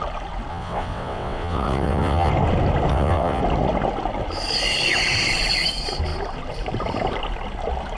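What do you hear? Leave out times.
Underwater breathing from a Spare Air mini scuba bottle.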